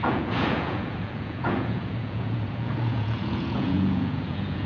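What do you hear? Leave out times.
Truck engine running steadily as vehicles drive up the steel bow ramp onto a roll-on/roll-off ferry.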